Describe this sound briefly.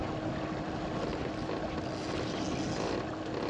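Wind buffeting the microphone and choppy water lapping at a bass boat's hull, under a faint steady hum.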